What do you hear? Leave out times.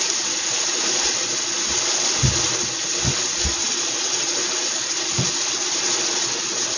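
Onions sizzling as they sauté in hot oil in a pan, a steady hiss throughout.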